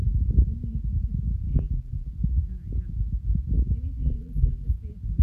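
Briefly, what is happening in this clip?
Low, muffled rumble and irregular thumping from a hand-held phone's microphone, with faint muffled voices underneath.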